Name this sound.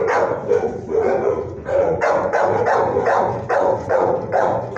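dog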